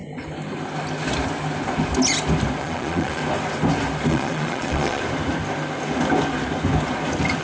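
Candy front-loading washing machine on its final rinse: the motor hums as the drum turns and water sloshes inside, with the shoes in the load knocking against the drum every second or so.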